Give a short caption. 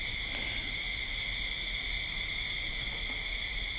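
A faint, steady, high-pitched background drone in two even tones, continuing unchanged through a pause in the talk.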